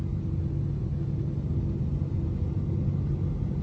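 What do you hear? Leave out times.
Rolls-Royce Trent 892 turbofan engines of a Boeing 777-200ER running at takeoff thrust, heard inside the cabin over the wing.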